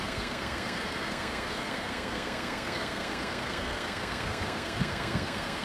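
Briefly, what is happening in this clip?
Steady noise of road vehicles idling, with wind buffeting the microphone in uneven low gusts.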